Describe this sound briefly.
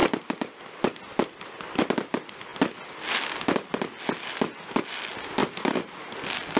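Fireworks display.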